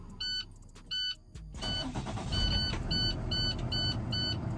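Box truck's dashboard warning chime dinging over and over. About a second in the starter cranks briefly, the engine catches, and it settles into a steady low idle under the chime, which keeps dinging faster. The truck has just had its batteries replaced.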